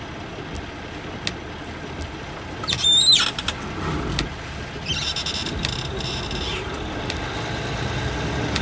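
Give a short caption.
Steady low road noise inside a car's cabin as it drives slowly on a rain-soaked street.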